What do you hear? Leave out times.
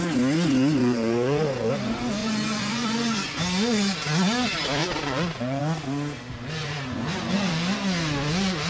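Youth dirt bike engines revving up and down as riders pass close by, several bikes in turn, the pitch rising and falling with the throttle.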